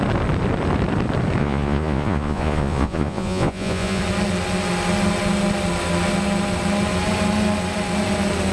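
DJI Phantom quadcopter's motors and propellers buzzing, heard from the camera on board, mixed with wind rushing on the microphone. About three and a half seconds in, after a brief dip, the buzz settles into a steady hum.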